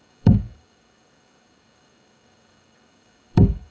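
Two darts striking a Winmau bristle dartboard, each a short, sharp knock: one about half a second in and another near the end.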